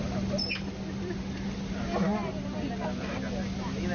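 Indistinct passenger chatter inside an airliner cabin over a steady hum from the aircraft's systems, with a brief high falling squeak about half a second in.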